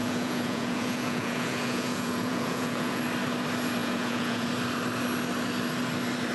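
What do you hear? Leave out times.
Steady aircraft running noise on an airport apron: an even rushing hum over a constant low drone.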